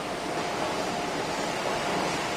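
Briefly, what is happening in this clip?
Steady running noise inside a Kintetsu 1230 series electric train at speed: the even rush of wheels on rail, with a faint steady tone beneath it.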